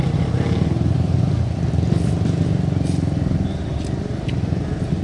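An engine running steadily with an even low rumble, with a few light clicks of plastic cutlery against a plastic bowl.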